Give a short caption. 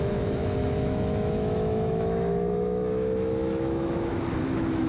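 Motorcycle engine running at road speed under heavy wind rush. The engine note holds steady.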